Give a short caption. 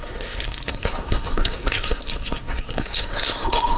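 Cooked prawn shell being cracked and peeled apart by fingers: a run of small sharp crackles and clicks.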